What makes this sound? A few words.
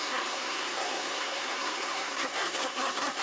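hand saw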